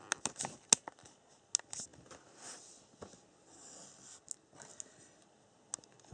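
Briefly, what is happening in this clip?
Handling noises from an RC buggy and its pit stand: scattered light clicks and knocks.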